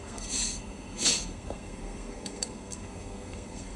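A person's breath, two short hissy breaths close to the microphone about half a second and a second and a quarter in, with a few faint mouse clicks after them.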